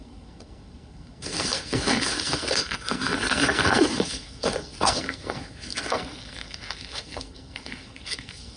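Thin black nitrile gloves being pulled onto the hands: a rubbery crinkling and rustling with a few sharp snaps, starting about one and a half seconds in and dying away after about five seconds.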